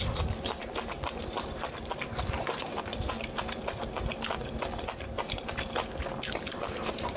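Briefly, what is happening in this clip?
Close-miked biting and chewing of a spicy sauced meat and enoki mushroom skewer: a steady run of short clicks and smacks from the mouth, over a faint steady hum.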